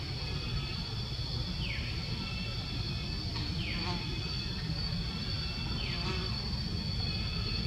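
Steady high-pitched insect drone, with a short falling call repeating about every two seconds, over a low rumble.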